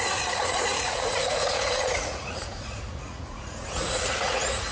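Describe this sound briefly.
Loolinn 1:16 RC truck run at full speed: its brushed electric motor and gears whine, rising and falling in pitch, while its tyres squeal and scrabble on brick paving.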